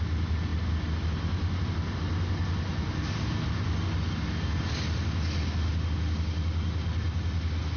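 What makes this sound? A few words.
freight train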